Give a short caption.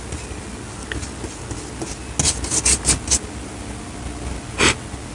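Flat watercolor brush stroking wet paint across paper.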